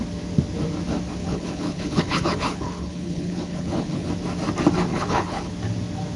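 Kitchen knife sawing back and forth through a raw pork picanha on a cutting board, in short bouts of scraping strokes with a couple of sharp knocks of the blade on the board.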